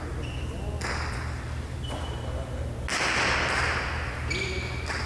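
Jai alai pelota striking the court wall with one loud sharp crack about two and a half seconds in, ringing and echoing through the large court as it fades. There are a few faint taps before it and a short click near the end, over a low steady hum.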